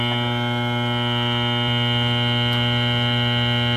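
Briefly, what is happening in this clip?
Steady electrical hum with many evenly spaced overtones, holding the same pitch throughout.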